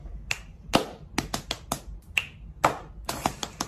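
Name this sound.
snaps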